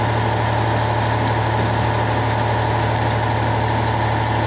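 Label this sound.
engine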